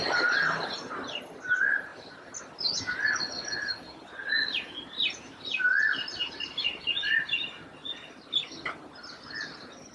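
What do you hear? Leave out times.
Morning birdsong: several small birds chirping and twittering in short repeated notes.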